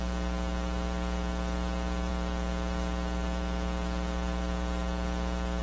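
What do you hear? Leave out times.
Steady electrical mains hum with its stack of overtones over a faint hiss. It is all the audio track holds, because the lecture's sound was not recorded.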